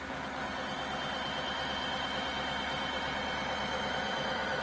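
Tineco iFloor 3 floor washer in the first stage of its self-cleaning cycle: the brush-roll motor runs steadily while the roller is soaked with cleaning water, before the suction motor starts. A steady hum with a thin high whine over it.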